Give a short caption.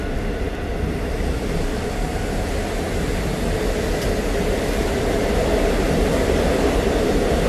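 Seoul Metro Line 1 subway train heard from inside the car, running with a steady rumble.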